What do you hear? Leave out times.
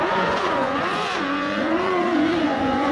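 Single-seat off-road racing buggy's engine revving hard on a dirt course, its pitch rising and falling again and again as the driver accelerates and lifts through the turns.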